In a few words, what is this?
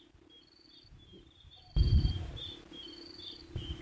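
insect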